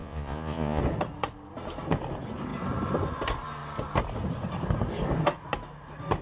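Skateboard wheels rolling on a wooden mini halfpipe, with a series of sharp clacks as the trucks and tail strike the coping in stalls and reverts.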